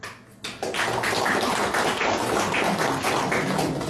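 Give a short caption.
Audience applauding: a few scattered claps.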